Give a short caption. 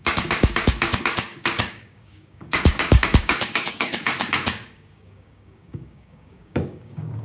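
Pneumatic nail gun firing rapid strings of nails into the wooden panels of a subwoofer cabinet, in six bursts of many quick sharp shots each, with short pauses between.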